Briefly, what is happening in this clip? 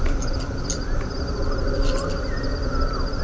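Crickets chirping in a steady pulsing trill, with a few short bird calls and scattered faint clicks over a faint steady drone.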